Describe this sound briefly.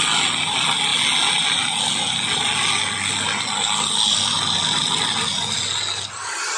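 Angle grinder with an abrasive cutting disc cutting into an iron door frame.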